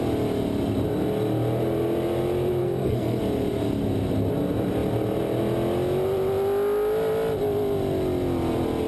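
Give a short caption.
Race car engine heard onboard at racing speed, its revs rising and falling repeatedly as it accelerates and lifts through the figure-8 lap.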